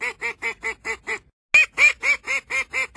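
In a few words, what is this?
duck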